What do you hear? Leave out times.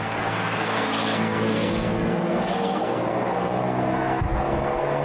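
City bus engine running close alongside.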